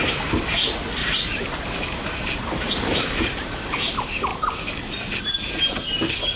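Natural ambience of insects buzzing steadily, high-pitched, with many short bird chirps and a few brief whistled notes scattered throughout.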